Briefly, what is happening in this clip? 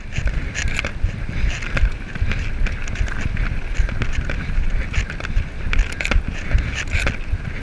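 Mountain bike rolling over a loose gravel track: steady tyre crunch and rumble with the bike rattling over bumps in many sharp clicks.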